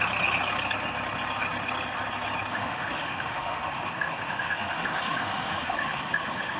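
Farm tractor engine running steadily under heavy load as it drags a big load of logs, heard with a steady noisy hiss.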